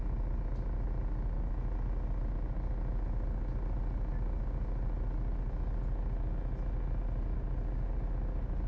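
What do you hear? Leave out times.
Fishing boat's engine running steadily, a loud low drone with no change in speed.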